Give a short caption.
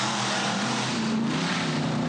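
Rock bouncer buggy's engine revving hard, its pitch rising and falling over and over with quick throttle changes as it climbs a steep dirt hill.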